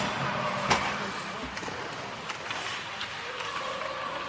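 Ice hockey play in an echoing rink: a sharp clack of stick and puck right at the start, the loudest sound, and another about a second in, with smaller knocks later, over steady arena hubbub and scattered voices.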